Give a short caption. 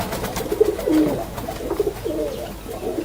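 Domestic pigeons cooing, a steady run of low coos one after another. There is a single sharp knock late on.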